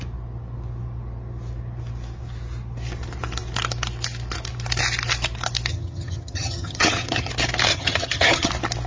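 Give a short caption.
Foil wrapper of a Panini Contenders Draft Picks football card pack crinkling and being torn open by hand.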